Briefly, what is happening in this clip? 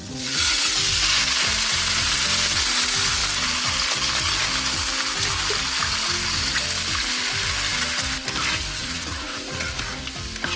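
Diced onion sizzling as it fries in a hot non-stick skillet and is stirred with metal tongs, with a few sharp clacks.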